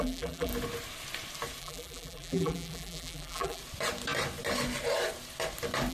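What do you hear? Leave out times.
Metal spoon scraping and clinking against a metal pot while stirring garlic frying in butter, with a soft sizzle underneath.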